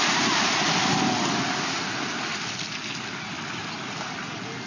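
Small waves washing up onto a sandy beach, the rush of surf loudest at first and dying away over the next couple of seconds to a softer steady wash.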